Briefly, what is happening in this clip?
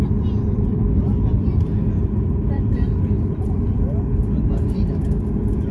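Steady cabin hum of a Boeing 737 MAX 8 taxiing, heard from inside the passenger cabin.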